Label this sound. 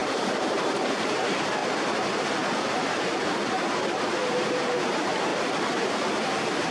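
background noise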